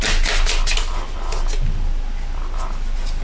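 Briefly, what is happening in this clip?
Tarot cards being handled.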